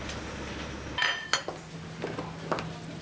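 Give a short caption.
Tableware clinking at a restaurant table: metal spoons, bowls and cups knocking against dishes in a scattering of short, sharp clinks.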